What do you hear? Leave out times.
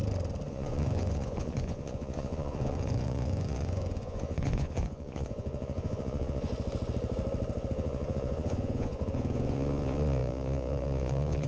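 Suzuki DR-Z400S's single-cylinder four-stroke engine running on the move, repeatedly pulling and easing off so its note rises and falls, with rattles and knocks from the bike over rough ground.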